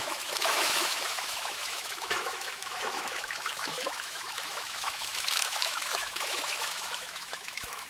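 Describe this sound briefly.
A frenzied school of mullet splashing and churning the shallow water surface as jacks chase them.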